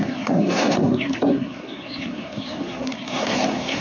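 Young chicks peeping constantly inside a plastic storage tote, while the tote knocks and scrapes several times in the first second and a half and rustles again about three seconds in as it is slid across the pickup bed and tailgate.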